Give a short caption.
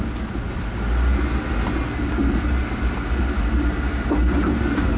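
An off-road vehicle crawls over a rocky dirt trail, its engine a steady low rumble. Frequent knocks and rattles come from rocks under the tyres and from the jolting vehicle.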